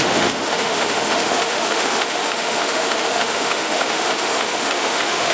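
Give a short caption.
RYOBI 758P eight-colour sheetfed offset press running: a loud, steady rush of machine noise that does not change.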